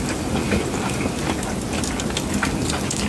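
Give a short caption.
Wood fire crackling faintly in an open fire pit: scattered, irregular snaps and pops over a low, steady rush.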